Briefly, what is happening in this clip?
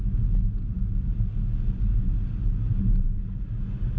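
Ford Focus ST's turbocharged 2.0-litre four-cylinder heard from inside the cabin at track speed, under a dense low rumble of road and wind noise.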